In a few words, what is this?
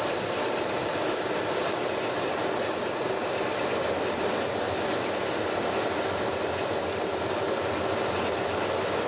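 locomotive engine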